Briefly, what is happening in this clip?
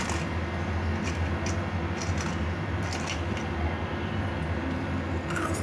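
Crisp deep-fried thenkuzhal (rice-flour murukku) crackling and crunching as fingers break and crush it in a steel plate.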